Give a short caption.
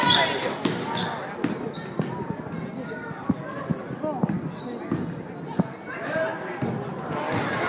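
A basketball bouncing on a hardwood gym floor among shouting spectators.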